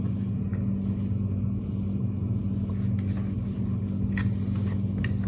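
Light clicks and taps of the chainsaw's plastic carburetor housing and carburetor being handled and lifted out by gloved hands, over a steady low hum. The clicks are scattered, mostly in the second half.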